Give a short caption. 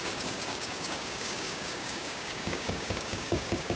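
Applicator tip of a Tombow Multi liquid glue bottle rubbing across the back of a Formica sample chip, spreading glue in faint scratchy strokes.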